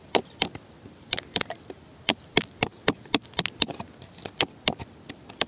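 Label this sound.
digging bar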